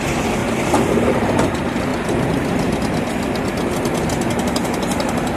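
Boat engine running steadily, with a rapid, even ticking over a low rumble.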